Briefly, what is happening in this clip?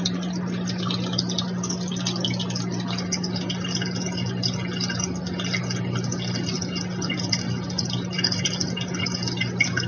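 Aquarium water trickling and splashing steadily, with a faint steady low hum underneath.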